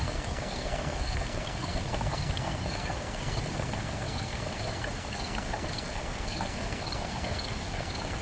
Cascades, Belgrade, Missouri, USA - Cascades
Recording between two cascades in a shut-in tributary of the Black River